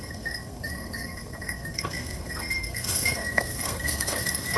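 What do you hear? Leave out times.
Bells on the dogs' collars ringing and jingling as they move.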